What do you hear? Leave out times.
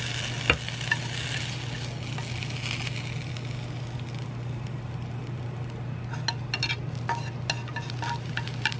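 Sliced onions sizzling in a frying pan.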